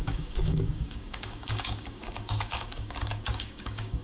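Typing on a computer keyboard: a quiet run of light, irregularly spaced key clicks as a short name is typed in.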